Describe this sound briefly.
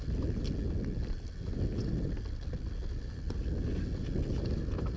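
Hope HB160 mountain bike descending a rough dirt singletrack: a continuous heavy rumble from the tyres and bike over the ground, broken by sharp knocks and rattles over bumps.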